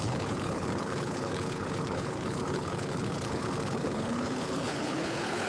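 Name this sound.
race car engine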